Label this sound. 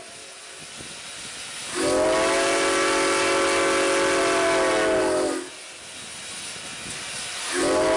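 steam whistle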